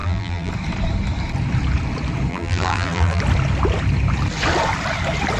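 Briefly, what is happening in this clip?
Small waves lapping at the water's edge in a few soft splashes, over a steady low rumble of wind on the microphone.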